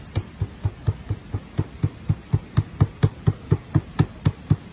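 Pizza dough being flattened by rapid palm slaps on a wooden cutting board: a steady run of dull thuds, about four a second.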